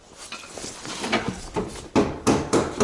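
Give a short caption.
Hammer blows on the sheet steel of a Nissan Bluebird's dented wheel arch, a string of unevenly spaced metallic strikes: the arch is being beaten back into rough shape.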